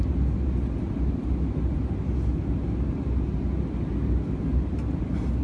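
Steady low rumble of an Airbus A320 airliner cabin in flight: engine and airflow noise heard from a passenger seat.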